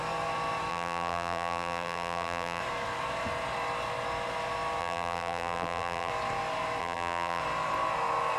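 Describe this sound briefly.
Electric oil extractor pump running steadily with a constant motor hum and whine while it sucks old engine oil out through the dipstick tube.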